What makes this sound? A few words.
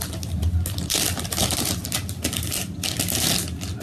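plastic bag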